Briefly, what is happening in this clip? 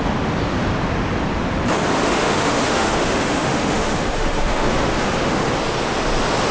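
Ocean surf breaking on a sandy beach.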